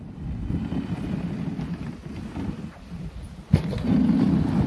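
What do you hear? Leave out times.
Dog sled runners sliding over a packed snow trail.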